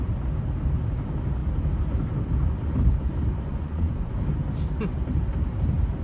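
Buick LeSabre cabin noise while driving: a steady low rumble of engine and road.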